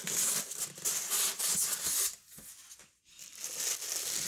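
Packaging handled in a cardboard box: paper and plastic wrap rustling and crinkling, in two stretches with a short lull about two and a half seconds in.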